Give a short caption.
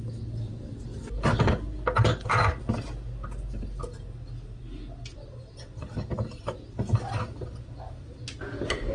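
Small parts of a Peterbilt 359 model truck clicking and clinking as they are handled and set down on a tabletop: irregular taps and knocks, some louder than others.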